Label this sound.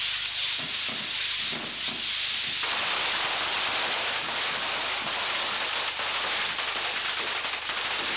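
firecrackers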